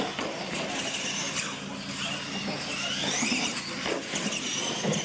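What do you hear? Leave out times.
R/C monster trucks' motors and gears whining at full throttle as they race, the high whine rising and falling in pitch with speed.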